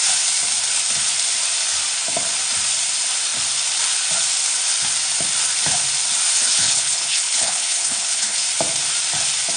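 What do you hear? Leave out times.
Chopped onion and ground chilli, ginger and garlic paste sizzling in hot oil in a non-stick pan, stirred with a spatula that now and then clicks against the pan.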